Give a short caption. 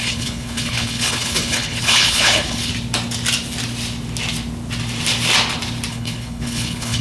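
Kitchen utensil noise at a tortilla press and electric griddle.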